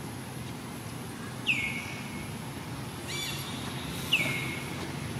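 A young long-tailed macaque giving two high-pitched cries about two and a half seconds apart, each starting sharply, sliding down and then holding a steady note for about half a second, with a quick run of short higher chirps just before the second cry.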